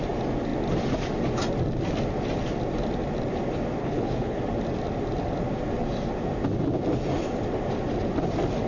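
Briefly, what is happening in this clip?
Class 171 Turbostar diesel multiple unit under way, heard from the driving cab: steady engine and running noise with the rumble of wheels on rail.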